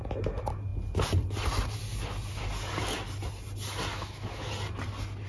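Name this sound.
rustling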